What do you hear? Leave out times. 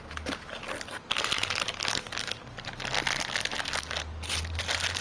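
Clear plastic bag crinkling and crackling as the red test leads sealed inside it are handled.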